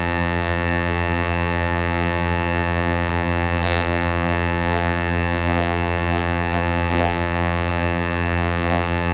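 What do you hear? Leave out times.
Nankai 7100 series resistance-controlled electric train running at speed, heard from on board: a steady rolling rumble with a constant whine from the traction motors and gears.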